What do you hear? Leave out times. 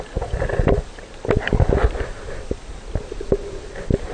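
Muffled water sound picked up by a camera held underwater: scattered sharp clicks and knocks.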